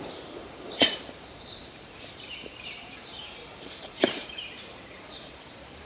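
Two sharp slaps about three seconds apart, each made by a strike or stamping step as a martial artist works through the Xing Yi Quan fire fist form, with faint high chirps in between.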